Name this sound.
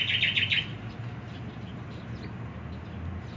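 bird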